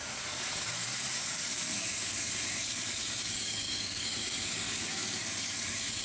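Belt grinder starting up, building to full speed over about a second and a half, then running steadily with a loud hiss and hum while a knife handle scale is held against the belt to grind a chamfer along its edge.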